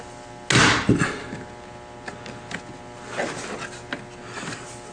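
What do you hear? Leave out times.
Hand pressing and tapping on a plastic windshield cowl panel while trying to seat its fasteners into their grommets.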